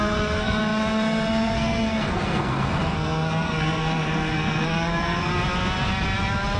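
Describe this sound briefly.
Onboard sound of a 100cc two-stroke kart engine at racing speed. Its pitch climbs steadily along each straight.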